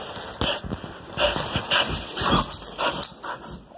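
Excited dog panting and snuffling in short breathy bursts during a greeting.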